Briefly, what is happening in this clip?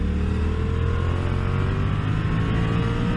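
Motorcycle engine running under way, its pitch climbing and falling several times as the rider accelerates and eases off through the bends, with steady wind noise over the microphone.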